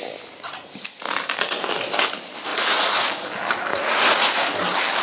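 Dog collars being handled and fitted on a dog: a crinkly rustle with scattered sharp clicks.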